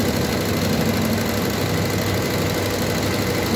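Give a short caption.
Multi-head computerised embroidery machine running, its needles stitching a cross-stitch pattern. The sound is a steady, rapid mechanical rhythm with a constant hum underneath, unchanged throughout.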